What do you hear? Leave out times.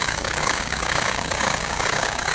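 Pilot boat's engine running steadily at low speed while the boat holds alongside a ship's hull.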